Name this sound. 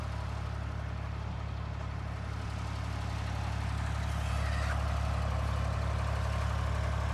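rooster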